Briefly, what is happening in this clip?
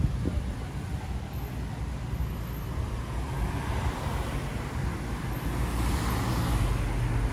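Road traffic on a city street: a steady low rumble of engines and tyres that swells as vehicles pass.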